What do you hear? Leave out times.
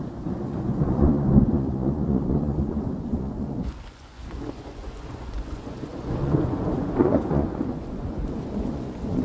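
Rolling thunder from an approaching storm.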